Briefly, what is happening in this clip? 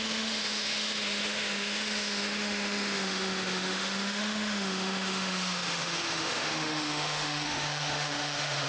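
Turbocharged super stock diesel pulling tractor running flat out as it drags a weight-transfer sled, one loud sustained engine note.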